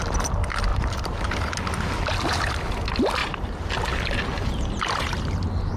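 River water sloshing and splashing close to the microphone over a low, steady rumble of current and wind, with two sharper splashes a little past halfway, the second the loudest.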